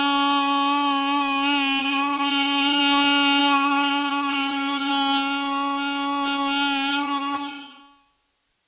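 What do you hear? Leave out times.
A bee buzzing in flight.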